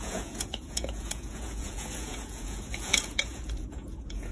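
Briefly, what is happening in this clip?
Wooden chopsticks stirring chopped raw horse mackerel and herbs in a mixing bowl: light, irregular clicks and taps of the chopsticks against the bowl.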